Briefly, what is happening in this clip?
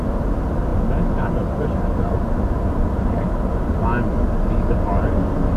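Steady road and tyre noise inside a moving car's cabin at about 40 mph, with the car gathering speed gently.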